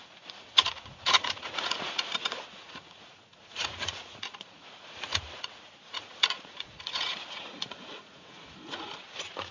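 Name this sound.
rustling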